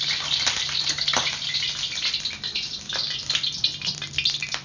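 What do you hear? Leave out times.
Hot cooking oil sizzling and crackling in a pan, a steady hiss dotted with sharp pops, ready for the eggs to go in, over a steady low hum.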